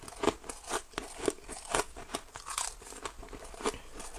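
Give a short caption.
A person crunching and chewing mouthfuls of white frost ice in a dense, rapid run of crisp crunches.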